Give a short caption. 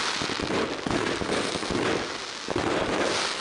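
Consumer firework batteries firing on the ground: a continuous, dense barrage of shots, bangs and crackling with no pause.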